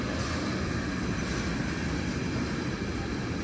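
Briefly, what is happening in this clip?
Intermodal freight train of pocket wagons loaded with lorry trailers rolling past: a steady rumble of wheels on rail, with clusters of sharp clicks as the wheels cross rail joints.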